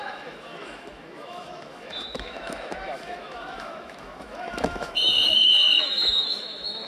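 A thud of a wrestler being thrown onto the mat about four and a half seconds in, followed by long shrill referee whistle blasts. Shouting and chatter from coaches and the crowd run underneath.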